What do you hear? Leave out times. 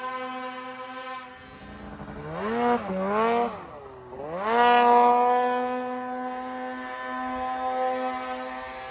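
Polaris snowmobile engine revving under hard throttle in deep powder.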